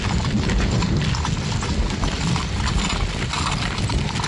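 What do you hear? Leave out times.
A loaded two-wheeled hand truck rolling over a rough dirt road, its wheels and frame knocking irregularly, with footsteps on the dirt.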